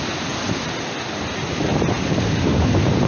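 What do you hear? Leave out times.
Surf breaking and washing over a stony, pebbly shore: a continuous rush that swells and eases as the waves come in, with wind buffeting the microphone.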